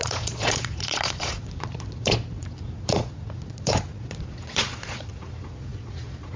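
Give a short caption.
Clear slime being worked by hand, squeezed, folded and stretched as soft clay is mixed into it, giving sticky pops and crackles.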